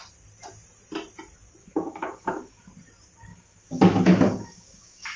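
Thick onion-tomato gravy bubbling under a glass pot lid as it comes to the boil, giving scattered short pops, with a louder, longer burst of bubbling about three and a half seconds in.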